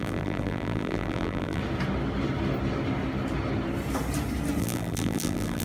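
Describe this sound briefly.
A steady low machine hum.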